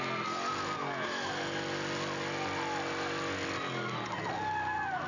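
Demolition-derby pickup truck engine revving up, held at a steady pitch for about two and a half seconds, then dropping back down.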